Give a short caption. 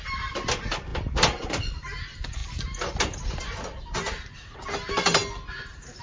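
Chickens clucking while a wire rabbit cage and a tin can rattle and clank as the can is taken out of the cage.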